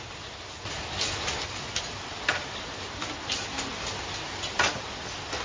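Irregular clicks and light knocks from handling a flat-screen TV and its metal wall-mount bracket, the loudest about five seconds in, over a steady low rumble.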